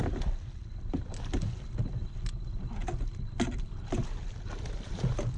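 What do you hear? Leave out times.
Hooked musky thrashing and splashing at the surface beside the landing net, a string of short sharp splashes over a steady low rumble.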